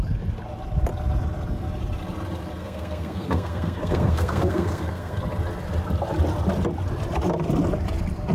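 Fishing boat's motor running on the water, a steady low rumble with a few faint steady tones over it.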